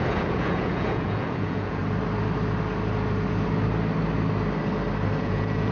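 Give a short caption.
Diesel engines of several heavy farm tractors running under load through deep mud, with a continuous mechanical drone.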